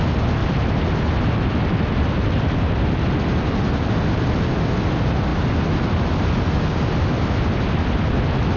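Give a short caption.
Steady, loud rush of wind and engine noise aboard an AutoGyro MTO Free open-cockpit gyroplane in flight, with wind hitting the microphone.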